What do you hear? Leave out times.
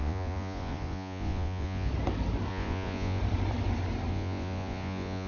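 Goodman central air-conditioner outdoor condensing unit running, giving a steady low hum from its compressor and fan.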